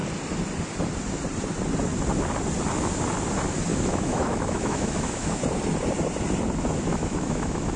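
Storm surf breaking and washing up the beach in a continuous rush, with strong wind buffeting the microphone.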